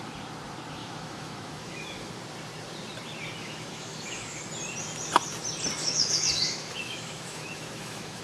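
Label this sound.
birds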